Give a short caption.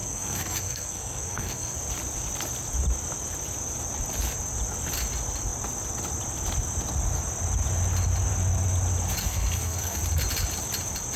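Insects chirring in a steady, high-pitched chorus.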